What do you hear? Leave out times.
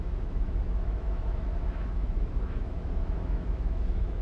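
A slow line of cars and SUVs rolling past: a steady low rumble of engines and tyres, with a few faint swells as individual vehicles pass.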